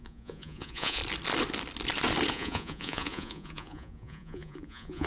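Trading card pack wrappers crinkling and tearing as card packs are opened, in a run of short bursts in the first half, then softer rustling.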